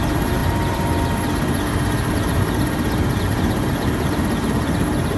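Helicopter engine and rotor noise heard from inside the cabin: a loud, steady drone with a few faint steady tones above it.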